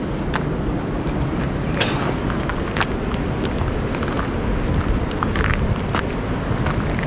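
Steady rush of shallow creek water running over a riffle, with scattered footsteps and small clicks on the stony bank.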